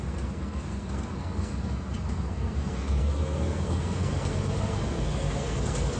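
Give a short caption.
Scania N230UD Omnicity double-decker bus heard from the upper deck: its 9-litre five-cylinder diesel engine and drivetrain make a steady low drone with light interior rattles.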